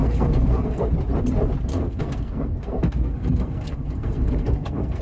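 Jeep Cherokee XJ driving slowly over a rough dirt trail: a steady low engine and tyre rumble with frequent small clicks, knocks and rattles.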